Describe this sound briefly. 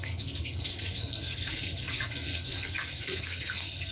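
Water running steadily from a kitchen tap into a sink, with scattered light clicks and knocks.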